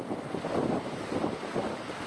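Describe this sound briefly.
Steady rushing noise of wind on the microphone mixed with splashing water.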